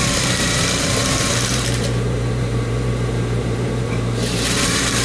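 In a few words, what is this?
sewing machine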